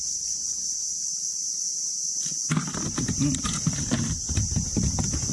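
Steady high-pitched insect buzz throughout. From about two and a half seconds in, irregular knocks and thumps from a small caught fish being handled and unhooked on a kayak for release.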